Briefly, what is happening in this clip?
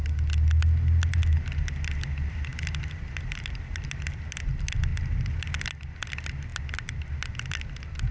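Wind buffeting and road rumble on an action camera mounted on a moving 4x4 on a wet street.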